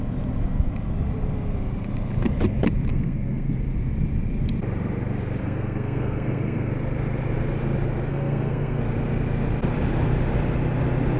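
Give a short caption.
Kawasaki Z650RS parallel-twin motorcycle engine running steadily at low revs.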